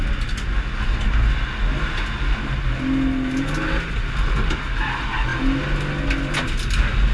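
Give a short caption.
A competition car's engine revving up and falling back again and again as it is driven hard, heard from inside its stripped, bare-metal cabin.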